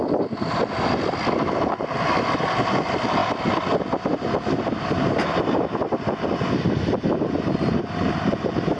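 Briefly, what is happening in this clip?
John Deere front-loader tractor's diesel engine running as it works.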